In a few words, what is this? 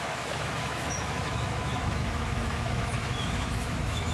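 machine engine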